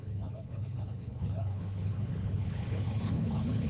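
A low, steady motor-vehicle engine rumble that grows slowly louder, with faint voices murmuring underneath.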